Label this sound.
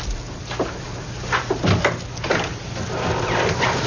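rustling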